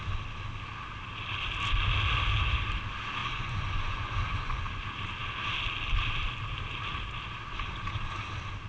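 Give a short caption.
Skis sliding and carving on snow.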